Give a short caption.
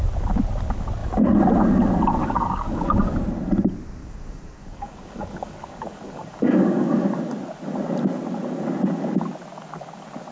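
Muffled underwater recording in pond water.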